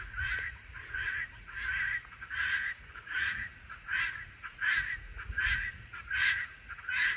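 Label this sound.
bird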